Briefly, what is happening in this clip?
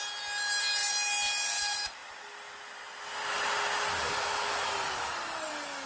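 Handheld plunge router with a 10 mm straight bit, cutting wood as it takes off the leftover lip of a rabbet freehand.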